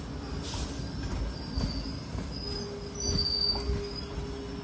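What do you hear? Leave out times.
Indian Railways express train passing at speed.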